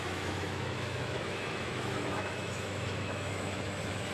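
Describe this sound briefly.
Liebherr R976 crawler excavator's diesel engine running steadily under hydraulic load as it dumps a bucket of spoil into a dump truck and swings back, with a thin high hydraulic whine over the engine note.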